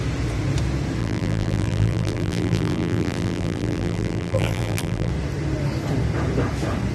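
Steady low rumble of workshop background noise, with a few light metallic clicks about four and a half seconds in from hands working the hydraulic line fitting on a clutch slave cylinder.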